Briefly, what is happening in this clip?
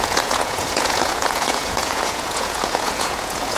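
Light rain falling on wet asphalt and parked cars.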